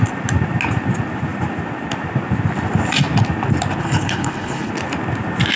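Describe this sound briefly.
Foil seal being peeled by hand off the mouth of a plastic tablet bottle: scattered crinkles and clicks.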